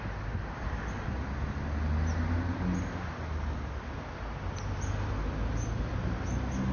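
Steady road traffic noise with a low rumble, and short high bird chirps several times.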